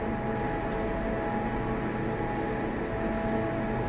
Oslo, St Olavsgate, KUNSTINDUSTRIMUSEET
Norway, Oslo, museum, air conditioning, binaural